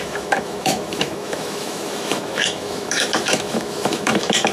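Scattered light metallic clicks and taps of a 5 mm Allen key and a 10 mm wrench on thread-locked bolts as they are worked loose, irregularly spaced with a small cluster near the end.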